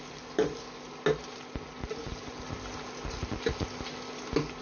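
Chopped onions and ginger-garlic paste sizzling in hot oil in a stainless steel kadai, being fried until brown. A spatula stirs them and knocks sharply against the pan about five times.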